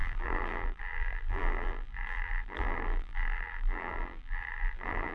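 A paintball player panting hard inside a paintball mask: quick, even breaths, about two a second.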